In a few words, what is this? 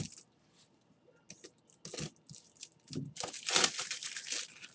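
plastic packaging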